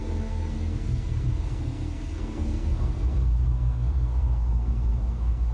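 Deep, steady rumble of the Mirage volcano show's eruption, with held droning tones over it at first; the rumble grows heavier about three and a half seconds in as the flames rise higher from the crater.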